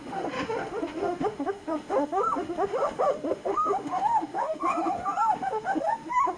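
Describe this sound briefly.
Two-week-old German shepherd puppies whimpering and squeaking, many short rising-and-falling calls overlapping one another.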